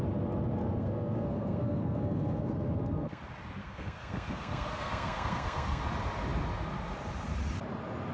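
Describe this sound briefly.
Shanghai Maglev high-speed train.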